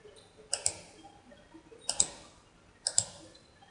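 Computer mouse button clicking: three pairs of quick, sharp clicks about a second apart, against near silence.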